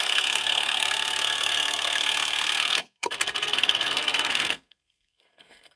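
Cordless impact driver driving a screw into a wooden framing post: one steady run of about three seconds, a brief stop, then a shorter run of about a second and a half.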